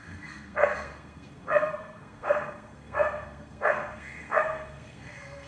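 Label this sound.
dog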